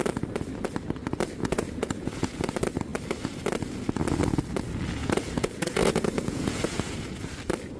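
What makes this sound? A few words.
fireworks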